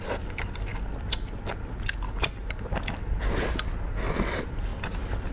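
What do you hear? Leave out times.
Close-miked mouth sounds of a person biting and chewing soft braised pork belly and rice.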